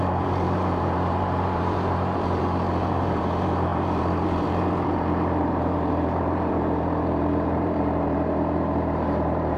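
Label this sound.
motorbike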